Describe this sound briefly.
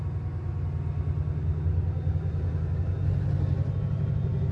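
Class 68 diesel-electric locomotive pulling away under power with a train of coaches.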